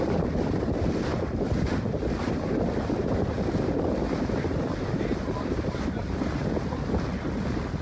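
Wind buffeting the microphone on a boat under way, over a steady low rumble of the boat moving through the water.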